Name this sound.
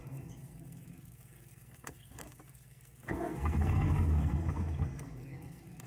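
engine starter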